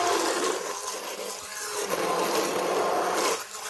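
Immersion blender running in a pot of tomato coconut soup, pureeing it; the motor drops away briefly near the end.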